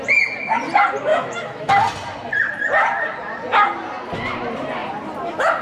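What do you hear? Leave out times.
Dog barking and yipping repeatedly in short, irregular bursts, over people's voices.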